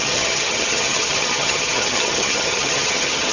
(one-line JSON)
{"title": "East Austin, Austin, TX, USA - Woodshop Laundry", "date": "2015-07-20 23:00:00", "description": "Recorded with a pair of DPA 4060s and a Marantz PMD661.", "latitude": "30.28", "longitude": "-97.72", "altitude": "188", "timezone": "America/Chicago"}